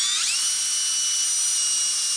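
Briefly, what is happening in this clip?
Handheld power drill boring holes through thin sheet aluminum. It runs in four long bursts separated by short pauses, each spinning up with a rising whine. Before the drilling, a run of sharp taps comes faster and faster.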